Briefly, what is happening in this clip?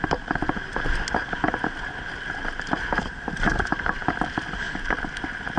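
Mountain bike rattling over a rough dirt and gravel trail, heard through a handlebar-mounted camera: a constant, dense clatter of jolts from the bike and its tyres on the loose surface.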